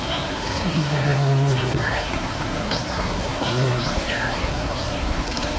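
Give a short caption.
Many short bird chirps over a faint steady hum.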